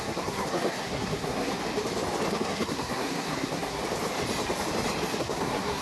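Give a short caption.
Indian Railways WAP-4 electric locomotive hauling the Charminar Express through a station at speed.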